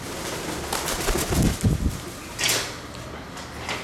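Blue-and-gold macaw flapping its wings: a run of whooshing wingbeats about a second in, followed by a short harsh burst of sound near the three-second mark and a weaker one just before the end.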